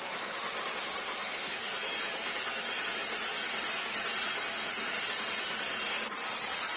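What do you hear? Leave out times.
Toy trains running on plastic track: a steady, noisy whirring hiss with no clear beat.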